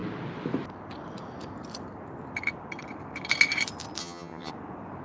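A glass wine bottle with a stuck cork being handled: a few light clinks, then a short spell of metallic clinking and jangling about three seconds in, over a steady background hiss.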